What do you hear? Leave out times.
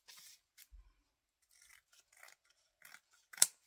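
Scissors cutting through card stock in a series of short, irregular snips.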